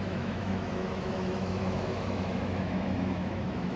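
Steady road noise from traffic on the highway below, over an even low mechanical hum.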